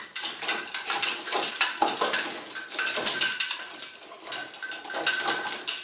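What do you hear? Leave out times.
Metal pivoting jaws of a Merle band clamp clinking and rattling as the clamp is handled and fitted around a wooden tube, an irregular run of sharp clicks.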